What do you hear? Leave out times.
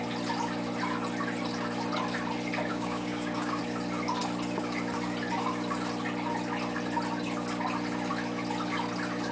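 Aquarium water trickling and bubbling steadily, a fine crackle of small drips and splashes, over a steady low hum.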